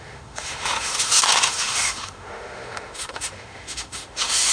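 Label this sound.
RC car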